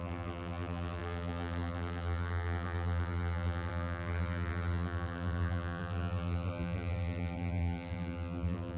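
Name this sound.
engine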